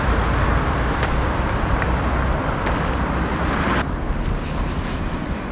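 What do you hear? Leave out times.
Steady vehicle noise.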